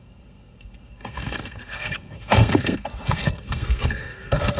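Costume jewelry being rummaged by hand in a wooden box: metal brooches and necklaces scraping, rustling and clinking against each other, with a louder clatter about two and a half seconds in and again near the end.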